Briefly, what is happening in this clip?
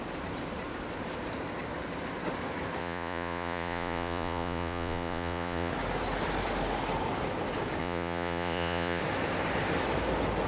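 CFR class 060-DA (LDE2100) Sulzer diesel-electric locomotive hauling passenger coaches slowly past, its engine running and the wheels rumbling over the rails.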